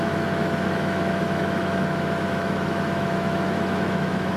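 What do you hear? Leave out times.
Ferry boat's engine running steadily while under way, a low drone with several steady hums over a wash of noise, heard from on board.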